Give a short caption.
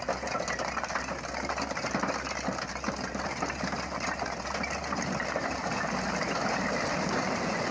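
Tractor engine running while its tipping trolley dumps a load of fired clay bricks, which slide off and clatter onto the ground in a long, dense rush.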